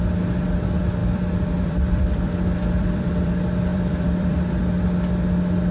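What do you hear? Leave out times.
Embraer E175's twin turbofan engines heard inside the cabin: a steady hum while taxiing.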